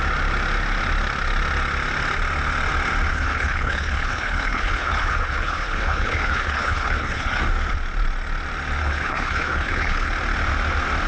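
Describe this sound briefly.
Go-kart engine running steadily at racing speed, heard from a camera mounted on the kart, over a heavy low rumble.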